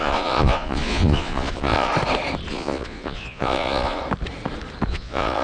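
A runner's footfalls on a dirt forest path covered with dry leaves, at a slow jog, with the runner's hard breathing rising and falling between the steps.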